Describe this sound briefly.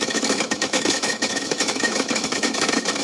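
Toy washing machine running, its small motor and plastic drum making a steady buzzing rattle with a thin high whine throughout.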